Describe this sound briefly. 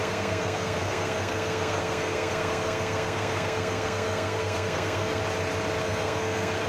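Steady hum and whir of running machinery, even throughout.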